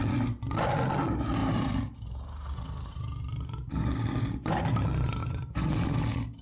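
Big cat roaring: a series of loud, deep roars about a second long each, with a quieter growling stretch about one and a half to three and a half seconds in.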